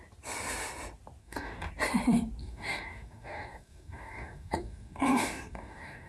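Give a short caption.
A woman breathing hard under strain.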